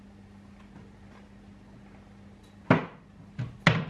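Off-camera kitchen cupboard and glass syrup bottle being handled: a handful of sharp knocks and clatters in the last two seconds, over a faint steady hum.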